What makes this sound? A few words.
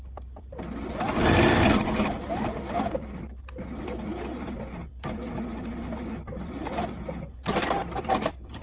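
sewing machine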